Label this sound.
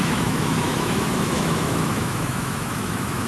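machine hum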